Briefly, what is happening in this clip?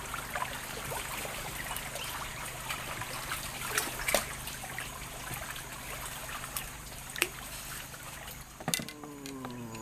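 Outdoor waterside background: steady insect buzzing with trickling water.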